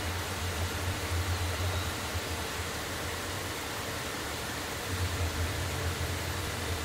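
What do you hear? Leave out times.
Steady background hiss with a low hum, and faint rustling as gloved hands handle a small film camera.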